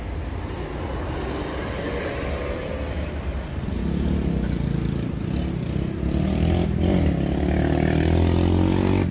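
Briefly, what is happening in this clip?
Street traffic noise: a steady low rumble of passing vehicles.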